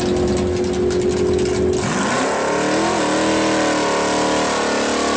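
Drag car's engine revving through a burnout, rear slicks spinning and smoking. The engine note holds steady at first, then about two seconds in it dips and climbs back, wavering.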